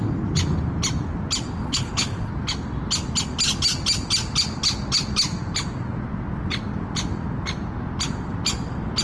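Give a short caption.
Great spotted woodpeckers calling while an adult feeds a begging fledgling: a long series of short, sharp notes.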